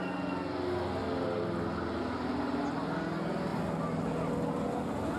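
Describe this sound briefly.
Thrill ride's drive motors whining as the arm swings and the gondola wheel turns.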